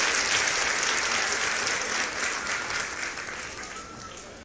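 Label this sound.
applause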